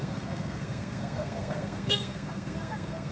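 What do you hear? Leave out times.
An engine running steadily at a constant low speed, a low hum.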